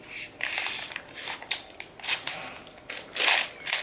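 Capri-Sun foil drink pouch crinkling and crackling as it is squeezed and sucked through its straw, in irregular bursts. A hole in the pouch makes it keep making these noises with each sip.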